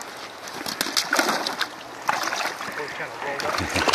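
Water sloshing and splashing around legs wading through a shallow river, with scattered small knocks and cracks.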